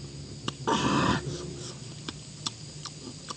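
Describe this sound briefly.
Mouth sounds of a person eating cooked crab by hand: many small wet clicks and smacks of chewing and sucking at the meat.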